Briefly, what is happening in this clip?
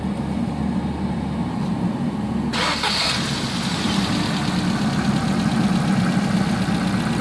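A 2007 Ford Fiesta's 1.2-litre 16-valve Duratec four-cylinder petrol engine running steadily at idle under an open bonnet.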